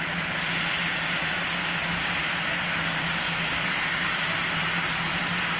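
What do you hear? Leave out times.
FS class 740 steam locomotive standing with a steady, unbroken hiss of escaping steam, with no chuffing beats.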